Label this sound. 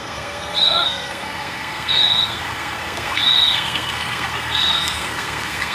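whistle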